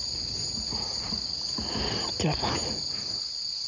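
Steady high-pitched drone of forest insects, broken once about two and a half seconds in by a short sharp sound and a brief spoken word.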